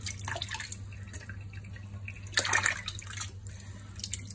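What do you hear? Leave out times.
Kitchen tap running into a steel bowl in the sink.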